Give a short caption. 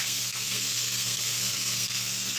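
Pork pieces sizzling as they fry in a wok, with a spatula scraping and knocking against the pan as they are stirred.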